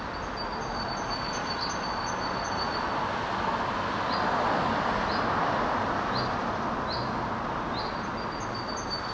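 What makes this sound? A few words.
traffic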